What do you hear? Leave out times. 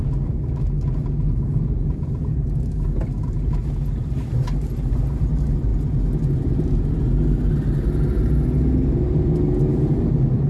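Steady low rumble of a vehicle driving on the road.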